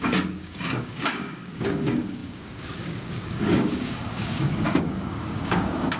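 Irregular knocks and clatter as two wheelbarrows are hung and shifted on the rear rail of a goods autorickshaw, about nine knocks over a steady low noise.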